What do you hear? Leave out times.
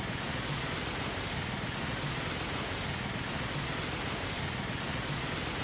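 Steady rushing roar of a fast-flowing river in flood, muddy water churning with no break or change.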